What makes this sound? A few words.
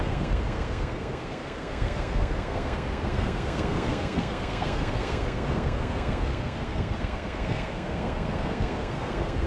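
ocean waves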